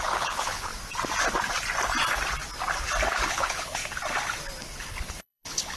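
Shallow water splashing and sloshing around a person wading with a wet cast net, in many small irregular splashes and drips. The sound cuts out for a moment near the end.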